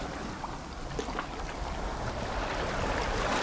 tuman, Keelung - Waves
Sea water between the rocks, Sony PCM D50